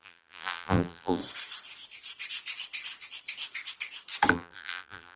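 Hands pressing and flattening a flour-dusted ball of dough on a wooden board: soft thumps about half a second in and again near the end, with a light rubbing of palms and dough on the floured wood in between.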